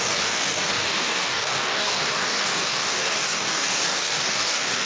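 Steady, even rushing hiss of factory background noise, with no distinct knocks or clicks.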